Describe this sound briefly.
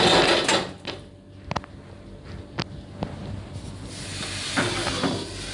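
Kitchen handling noise of pans and utensils, a few knocks and a short clatter.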